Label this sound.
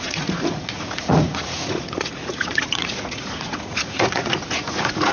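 water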